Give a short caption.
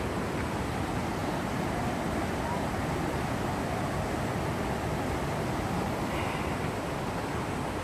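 Mountain creek rushing over boulders.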